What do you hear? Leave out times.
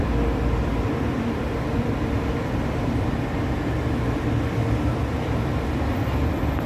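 Steady city traffic rumble.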